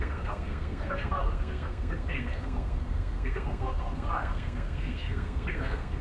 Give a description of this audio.
sounding advertisment radio at a chinese supermarket in china town, soundmap international, social ambiences/ listen to the people - in & outdoor nearfield recordings